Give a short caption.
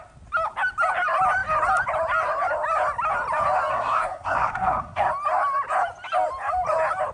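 A pack of beagles baying on a rabbit's trail, many voices overlapping without a break.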